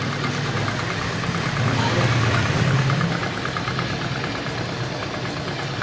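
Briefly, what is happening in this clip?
Small charcoal-fired hot-air (Stirling-type) model engine running, its crank and flywheels turning with a fast, even mechanical ticking.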